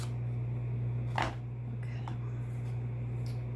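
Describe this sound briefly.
Plastic flip-top ink pad cases being snapped open and handled: about a dozen sharp clicks at irregular intervals, over a steady low hum.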